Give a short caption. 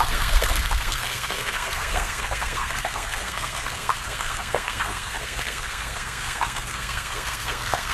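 A steady jet of water from a garden hose splashing into a part-filled above-ground pool as it fills.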